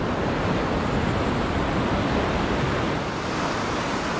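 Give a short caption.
Ocean surf breaking and washing up the beach, a steady rush of noise, with wind on the microphone.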